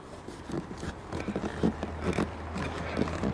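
Fingers working a Yamaha R1 exhaust-valve servo cable out through plastic body panels: scattered light scrapes, rustles and clicks of handling close to the microphone.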